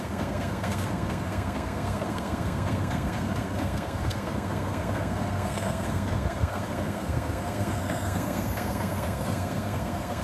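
Steady low mechanical hum, like an engine or motor running, with faint high whining tones sliding downward partway through.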